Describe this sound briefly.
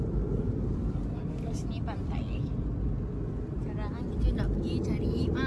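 Car running, heard inside the cabin: a steady low rumble of engine and road noise, with voices talking now and then.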